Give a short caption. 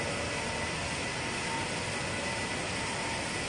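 Steady mechanical noise of a running dry pet food and fish feed production line: the dryer, its fans and the conveyors, with no single machine standing out.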